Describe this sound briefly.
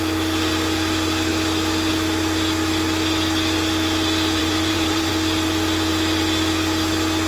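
Ice-drilling rig running steadily as its auger turns and bores down into the ice, a constant mechanical drone with a steady hum.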